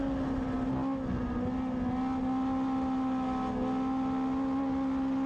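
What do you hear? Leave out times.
Inside a Legends race car at racing speed: its four-cylinder Yamaha motorcycle engine running hard at high revs.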